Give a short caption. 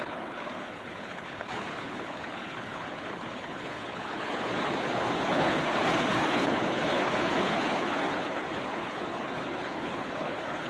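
Surf.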